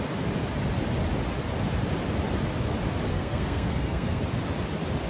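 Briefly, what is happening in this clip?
Reedy River falls in flood: a loud, steady rush of swollen brown floodwater pouring over the rocks after Hurricane Helene's rains.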